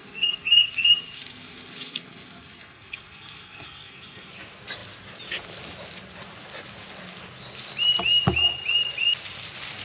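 An animal's short, high squeaky calls in two quick runs: three near the start and five more about seven and a half seconds in, with a dull thump among the second run.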